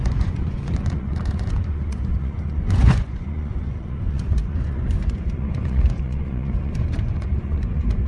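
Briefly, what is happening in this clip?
Car interior road noise while driving on a wet road.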